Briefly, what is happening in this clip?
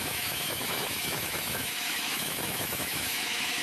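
Band sawmill running and ripping through an acacia log: a steady machine drone under the hiss of the blade cutting wood, which eases and picks up again several times as the log is fed through and turned.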